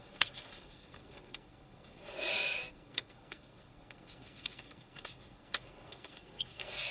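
Trading cards being handled and sorted, with scattered light clicks and taps. Two brief sliding rustles come about two and a half seconds in and again near the end.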